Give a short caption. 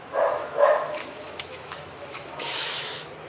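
Rustling and light clicking as thin aluminium can strips are handled. A few short pitched cries.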